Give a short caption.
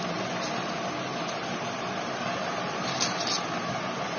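A steady humming hiss runs throughout.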